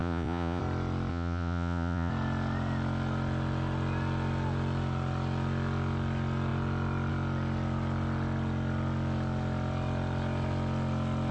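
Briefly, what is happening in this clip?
Vehicle engine running hard during a burnout, held at one steady, unchanging pitch.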